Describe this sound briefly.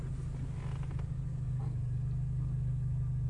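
Car engine and road noise heard from inside the moving vehicle's cabin, a steady low drone.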